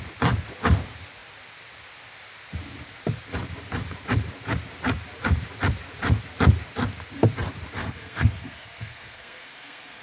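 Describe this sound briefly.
Kitchen knife chopping on a cutting board: a few scattered knocks.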